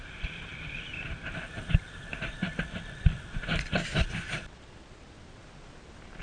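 Recumbent cycle rolling along a paved trail: a steady whir from the tyres and drivetrain, with sharp knocks and rattles over bumps in the pavement. The whir stops about two thirds of the way through, leaving a quieter outdoor background.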